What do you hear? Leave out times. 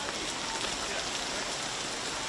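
Heavy hail and rain falling on the street, a steady dense hiss.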